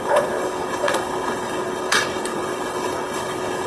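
A few small plastic clicks and ticks as a cable connector is worked loose from a laptop motherboard. The sharpest click comes about two seconds in.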